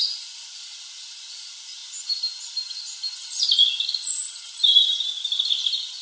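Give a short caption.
Small songbirds calling and singing: high, thin chirps and short trills scattered throughout.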